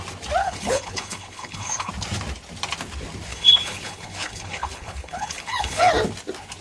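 American Staffordshire Terrier puppies eating from a shared stainless-steel pan, giving short high whines and squeals now and then, most around the last two seconds, over small clicks and chewing. One short sharp tick about three and a half seconds in is the loudest sound.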